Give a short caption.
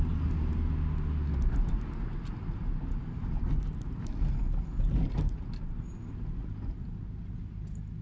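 Toyota Celica ST205's turbocharged 2.0-litre four-cylinder engine, heard from inside the cabin on its newly repaired exhaust.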